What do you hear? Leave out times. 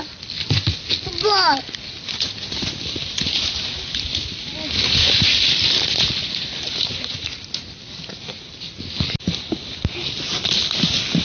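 Footsteps rustling and crunching through dry fallen leaves, an irregular run of crackles and scuffs.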